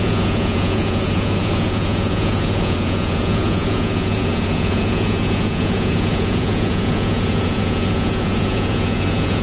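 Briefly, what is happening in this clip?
Light helicopter's engine and rotor noise heard inside the cabin in flight.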